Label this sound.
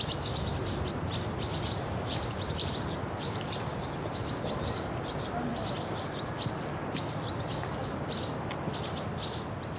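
bird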